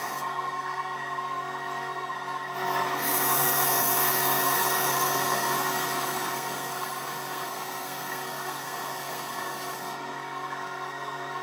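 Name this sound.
airbrush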